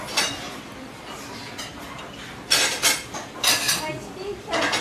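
Metal cutlery clinking against a ceramic plate while eating, about half a dozen sharp clinks with short ringing, the loudest around three seconds in.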